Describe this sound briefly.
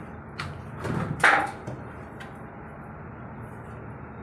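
Sharp knocks and clatter of hands working inside the opened sheet-metal chassis of a portable welding machine, pulling at the module's wiring.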